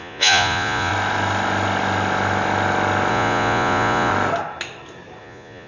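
A small electric motor in a piece of lab equipment is switched on with a sharp click about half a second in. It runs with a steady hum for about four seconds, then stops, and a short click follows.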